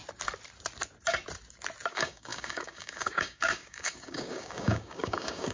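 Hard plastic graded-card slabs clicking and rubbing against each other as a stack is handled and set back into a foam-lined case. The clicks are irregular, with a couple of sharper clacks about a second in and again near the four-second mark.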